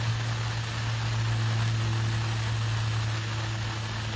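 Water from a garden hose running into an inflatable paddling pool: a steady hiss, with a steady low hum underneath.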